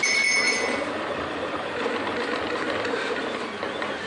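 Picaso 3D Builder FDM 3D printer running steadily mid-print, its stepper motors whirring as the print head moves. A brief, loud, high ringing clink sounds just after the start.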